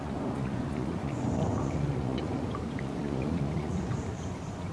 Foundry Ln, Newcastle upon Tyne, UK - Under the bridge, Byker Bank
Walking Festival of Sound
13 October 2019
Under the bridge
Stereo recording (L track DPA4060 omni microphone; R track Aquarian 2 hydrophone), Sound Devices MixPre6
Location
Riverside footpath by the Ouseburn as it passes below the road at Byker Bank
Byker Bank
Newcastle upon Tyne NE6 1LN
54.973393, -1.590369
North East England, England, United Kingdom, 13 October 2019